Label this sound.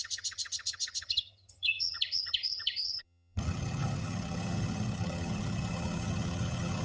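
toy excavator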